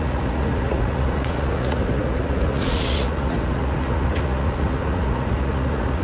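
Steady low rumbling background noise with a faint hum, and a brief hiss about two and a half seconds in.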